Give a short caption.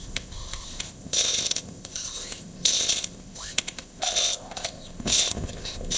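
Ratchet wrench with a long extension being worked back and forth, clicking in about seven short bursts, as it loosens a bolt on the DCT470 dual-clutch transmission's mechatronic unit.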